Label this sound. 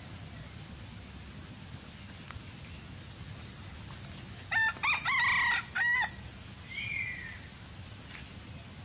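rooster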